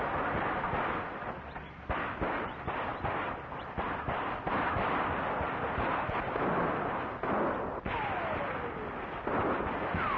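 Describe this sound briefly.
Repeated gunshots over galloping horses' hooves on an old film soundtrack.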